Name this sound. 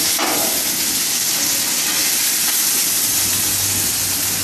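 griddle sizzle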